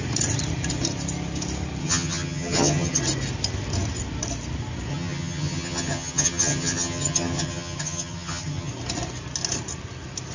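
Light metallic clicks and scrapes of a thin skewer working in a metal spider-web cookie mould, over a steady low hum.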